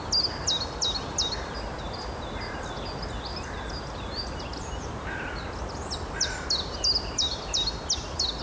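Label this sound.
songbird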